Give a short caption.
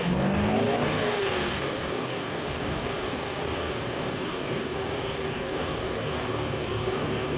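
Supercharged 2014 Corvette Stingray's 6.2-litre LT1 V8 making a dyno pull. Engine speed climbs in three short sweeps, holds steady.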